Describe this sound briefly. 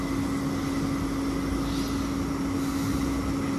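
HTM RegioCitadis tram standing at a platform, its onboard equipment giving a steady hum with one fixed low note and a fainter high whine.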